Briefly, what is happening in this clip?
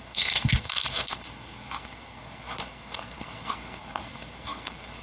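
Handling of clear plastic die-cut flake stickers and sticker papers.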